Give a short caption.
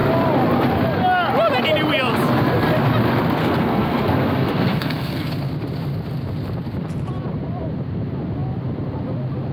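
GCI wooden roller coaster ride heard from a rider's camera on the train: a steady rush of wind and train noise.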